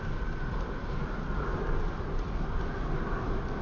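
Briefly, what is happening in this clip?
Wind rumbling steadily on the microphone of a moving bicycle, with the bike rolling along a trail.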